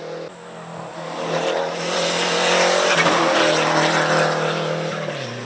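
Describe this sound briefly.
Renault 5 GT Turbo's turbocharged four-cylinder engine at full race pace, heard from far off and growing loud.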